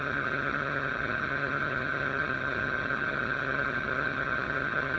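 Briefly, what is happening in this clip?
Large truck engine idling steadily, with a steady high whine over the low rumble.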